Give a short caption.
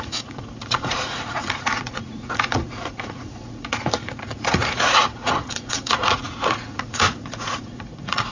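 Plastic bottom access cover of a Dell Latitude 3440 laptop being pried off by hand: sharp snaps as its retaining clips let go.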